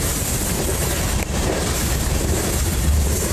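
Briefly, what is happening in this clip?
Covered grain hopper cars of a freight train rolling past: a steady rumble of steel wheels on rail with a repeating clickety-clack as the wheels pass over the track.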